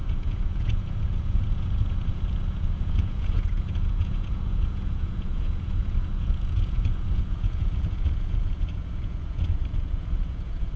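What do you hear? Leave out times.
Harley-Davidson motorcycle running steadily at road speed, heard from the rider's seat, with wind rush over the microphone.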